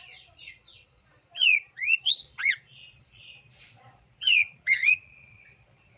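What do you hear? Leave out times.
Long-tailed shrike (cendet) singing.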